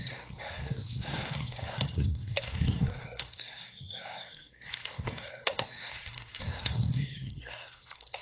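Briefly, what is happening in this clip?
Crackling, rustling handling noise and wind buffeting on a handheld phone microphone while riding a bicycle, with many sharp clicks and a thin, steady high tone underneath.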